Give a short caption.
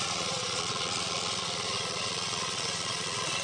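The small engine of an MTD 750 power weeder (rotary tiller) running steadily under load while its tines dig through the soil.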